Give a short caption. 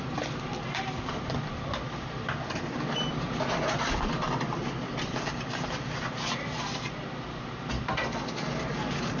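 Scattered clicks and knocks of parts being handled while a Follett ice machine's auger drive and seal are taken apart by hand, over a steady machine hum.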